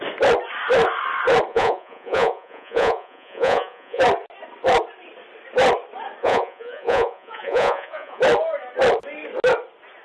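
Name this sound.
dog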